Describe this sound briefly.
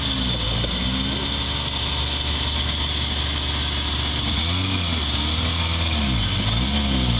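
Suzuki Samurai off-road 4x4's engine running at low revs as it crawls over steep ground.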